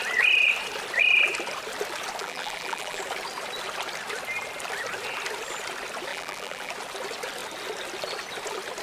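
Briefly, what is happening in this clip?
Shallow river water rushing steadily over rocks, with high chirping calls.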